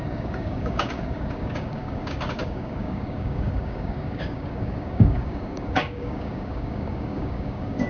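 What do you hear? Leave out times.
Joshin Electric Railway electric train running along the line, heard from the front of the train: a steady low rumble of wheels on rail, with scattered light clicks and a few sharp knocks.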